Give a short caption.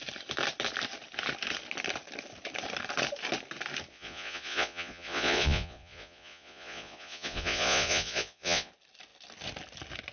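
Clear plastic wrap and gift wrapping paper crinkling and tearing as a taped-up package is pulled open by hand, in irregular rustles and rips.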